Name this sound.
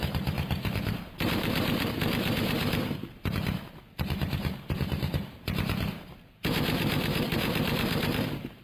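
machine gun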